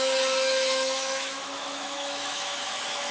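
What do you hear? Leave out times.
Electric motor of a woodworking power tool running continuously with a steady whine.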